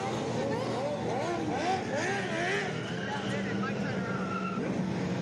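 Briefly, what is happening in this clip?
Motorcycle and car engines revving as they pass on the street, several overlapping engine notes rising and falling in pitch.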